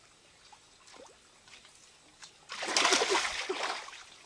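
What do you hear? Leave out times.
A person splashing with both hands in shallow muddy floodwater, grabbing for fish.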